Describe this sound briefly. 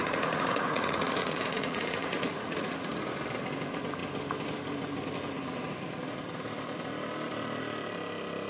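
The 100 cc BMA clip-on engine of a 1920s Terrot motorized tandem running on the road with fast, even firing.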